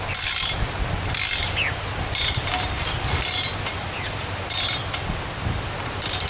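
Ratchet wrench worked in short strokes, each a brief burst of pawl clicks, about once a second, gradually spacing out, as it tightens set screws on a pipe's top cap.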